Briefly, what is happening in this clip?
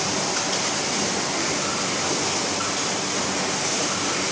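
Rigid-box-making machines and conveyors running on a factory floor: a loud, steady mechanical din with no clear rhythm and no distinct strokes.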